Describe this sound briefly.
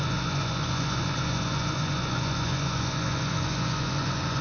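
Aquarium air pump humming steadily under a faint hiss.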